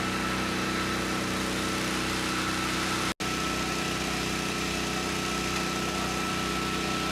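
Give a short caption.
A fire engine's engine running steadily at idle.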